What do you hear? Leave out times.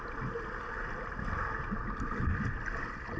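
Muffled underwater sound in a swimming pool, picked up by a submerged camera: a steady hiss.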